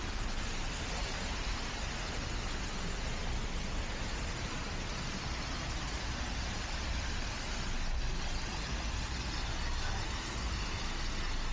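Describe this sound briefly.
Road traffic passing: motor vehicles running by in a steady rumble with no break.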